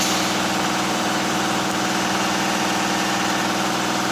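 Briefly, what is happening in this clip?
Richpeace twelve-head flat embroidery machine running steadily, all heads stitching together in a fast, even mechanical chatter over a constant hum.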